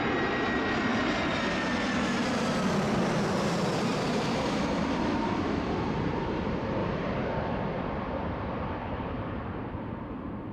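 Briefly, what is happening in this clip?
Airliner engines passing close by.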